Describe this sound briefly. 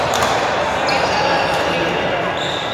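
Badminton rally: rackets striking the shuttlecock in short sharp cracks at irregular intervals, with players' footfalls thudding on the wooden court. Chatter from people around the hall runs underneath.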